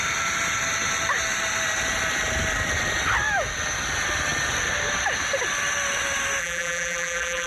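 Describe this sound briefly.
Zip line trolley running down a steel cable: a steady whine that sinks slowly in pitch under a rush of wind.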